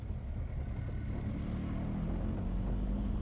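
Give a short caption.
Heavy wind buffeting the microphone of a big twin-cylinder adventure motorcycle under way, with the engine note faintly rising and falling underneath.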